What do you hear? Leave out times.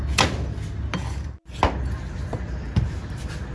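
Cleaver chopping through a peeled sweet potato onto a wooden chopping block.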